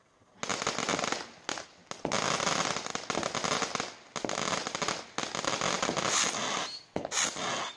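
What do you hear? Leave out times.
Epic Fireworks Mad Moth 25-shot, 18 mm bore firework barrage firing.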